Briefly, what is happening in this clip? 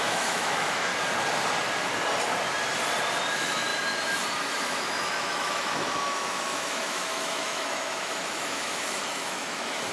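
Jet airliner's turbofan engines running loud.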